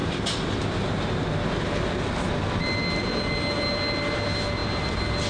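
Steady rushing roar of professional kitchen ventilation and equipment, with a thin high whine joining about three seconds in.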